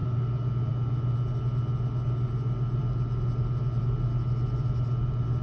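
Steady low background hum with a faint, even high whine over it and no distinct events: the room's background noise.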